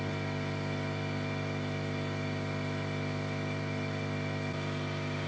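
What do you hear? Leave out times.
Steady low machine hum made of several fixed tones, holding an even level throughout.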